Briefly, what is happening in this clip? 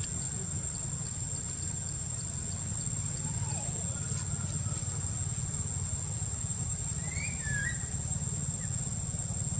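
Insects droning steadily in a high pitch over a low, even rumble of outdoor background noise.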